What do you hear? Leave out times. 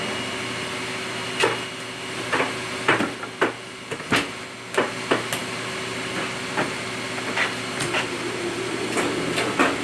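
Stacks of paper tapped and knocked on the steel table of a Wohlenberg guillotine paper cutter, a string of sharp knocks.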